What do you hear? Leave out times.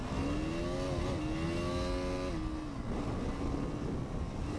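KTM Duke 200's single-cylinder engine pulling under way, its note rising and dropping back several times as the throttle opens and closes, over a steady rush of wind and road noise.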